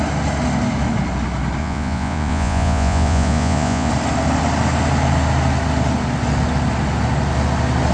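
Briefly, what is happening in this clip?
Heavy diesel construction equipment running continuously under working load, its engine note rising and falling.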